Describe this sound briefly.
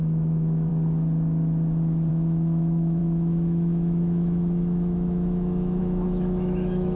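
Car engine heard from inside the cabin while driving on track: it holds a steady note.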